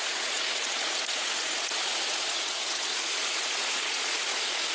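Chicken karahi sizzling and simmering in its gravy in an iron wok: a steady frying hiss with scattered small pops.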